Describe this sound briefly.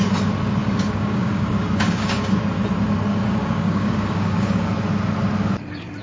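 Steady low hum of an open refrigerator, with a few light knocks as a pickle jar is set on a shelf; quieter room noise before and after.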